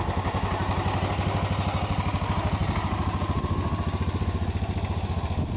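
BMW Isetta bubble car's single-cylinder four-stroke engine running at low speed as the car pulls away, a rapid, even exhaust beat.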